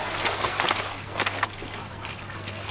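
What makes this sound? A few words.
water splashing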